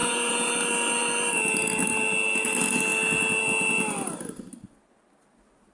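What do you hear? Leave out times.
Electric hand mixer running steadily, its beaters whipping a foamy cake mixture in a glass bowl.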